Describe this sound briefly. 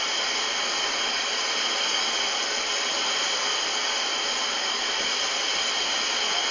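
Small saddle-tank steam locomotive giving a loud, steady hiss of escaping steam, with no exhaust beat.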